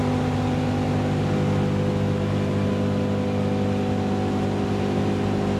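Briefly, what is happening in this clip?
The B-17 Flying Fortress's four Wright R-1820 Cyclone radial engines running steadily, heard from inside the fuselage as a loud, unbroken low drone. Its several tones shift slightly in pitch against one another now and then.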